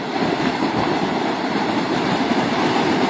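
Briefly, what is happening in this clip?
Flash flood front of muddy water and debris rushing down a dry, rocky streambed: a loud, steady rushing rumble that grows gradually louder.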